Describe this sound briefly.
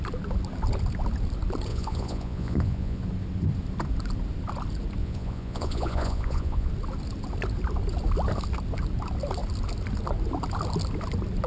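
Kayak paddle strokes splashing and dripping in calm water.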